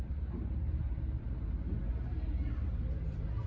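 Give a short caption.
Ride noise inside a 2006 Otis traction elevator car climbing fast: a steady low rumble as the car travels up the hoistway.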